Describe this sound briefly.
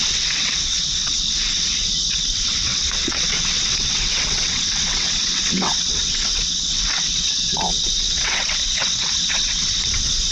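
A continuous insect chorus, crickets trilling in a steady high band. Over it come scattered crackles and rustles of footsteps and handling in dry forest leaf litter.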